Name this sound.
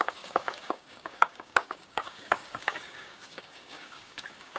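puppy paws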